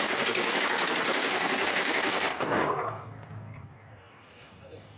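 Kalashnikov-pattern (AK-47 type) assault rifle firing a long fully automatic burst into the air, which stops about two and a half seconds in, followed by a short second burst.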